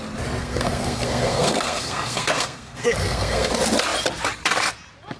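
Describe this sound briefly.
Skateboard wheels rolling on concrete, with sharp pops and clacks of the board and trucks hitting a concrete ledge, in three clusters.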